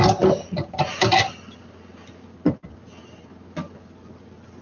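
Hands handling and rubbing a vinyl reborn doll head over a stainless steel kitchen sink: a run of scuffs and light knocks in the first second and a half, then two faint clicks.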